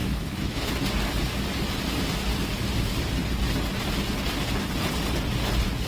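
Heavy rain pounding on a moving bus, heard from inside the cabin as a steady hiss, over the low, steady hum of the bus engine and the rush of wet road noise.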